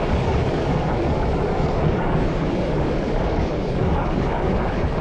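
Steady, deep rumble of the electric rollerblade suit's wheels rolling fast over rough asphalt, mixed with wind rushing past the microphone.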